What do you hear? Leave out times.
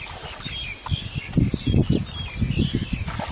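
Outdoor ambience: a steady high insect drone with small birds chirping, and now and then thuds and rustles of a person working a stick at the muddy water's edge and stepping barefoot up the dirt bank.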